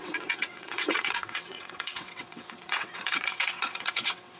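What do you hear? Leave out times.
Irregular clicks, taps and rattles of a hard drive being handled against the sheet-metal base plate of a network video recorder, its screw heads being fitted into the plate's keyhole slots. The clicks come on and off.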